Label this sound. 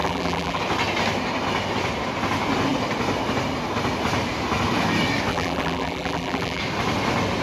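train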